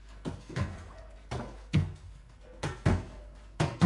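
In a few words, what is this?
football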